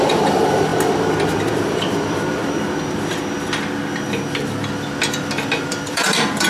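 Steel drum-brake hardware being worked with vise grips: rubbing and light metallic clicks as the main shoe return spring is levered off, with a sharp metallic clatter about six seconds in.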